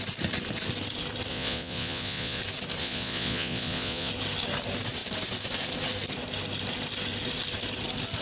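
Thin disposable plastic gloves crinkling and crackling irregularly as gloved hands press lemon slices down onto olives in a plastic jar.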